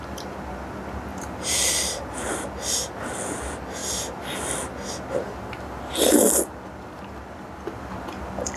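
Soupy noodles being slurped off a fork: a run of short hissing slurps about one and a half seconds in, one louder slurp near the middle, then chewing with sharp breaths through pursed lips near the end.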